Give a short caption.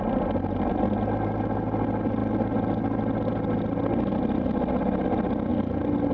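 Piper PA-28-161's four-cylinder Lycoming O-320 engine running at low power while the aircraft taxis onto the runway, heard from inside the cabin.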